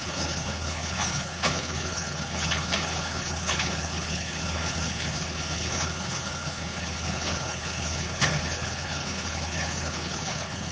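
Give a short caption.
Hitachi EX90 wheeled excavator's diesel engine running steadily.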